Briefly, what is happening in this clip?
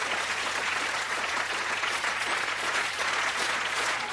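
Live audience applauding: dense, steady clapping from a large crowd.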